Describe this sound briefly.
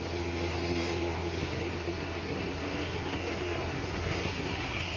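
Tractor engine running steadily as the loaded model tractor pulls through sand.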